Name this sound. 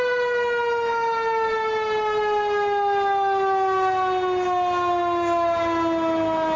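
siren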